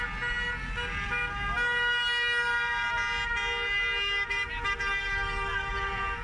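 Several car horns sounding together from a passing convoy of cars: long, overlapping held blasts at different pitches over the low rumble of engines.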